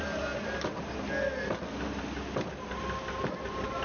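Sharp wooden knocks a little more than once a second in a steady beat, the time-keeping of a chundan (Kerala snake boat) crew rowing in, over voices and a low motor hum.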